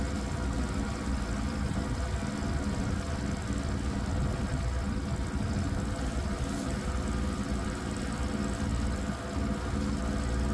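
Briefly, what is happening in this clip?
Pressure washer running steadily, with its high-pressure spray hissing as it is swept across a wet rug on concrete.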